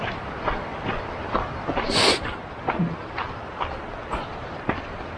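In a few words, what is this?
footsteps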